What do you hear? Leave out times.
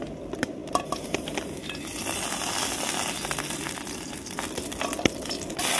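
Meat frying in hot oil in a pan, a steady sizzle with scattered pops and spits.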